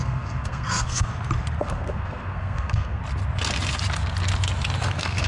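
A single sharp knock about half a second in, then, from a little past halfway, a plastic parts bag crinkling as it is handled, over a steady low hum.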